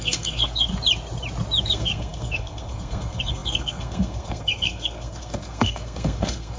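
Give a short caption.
Young chicks and ducklings peeping.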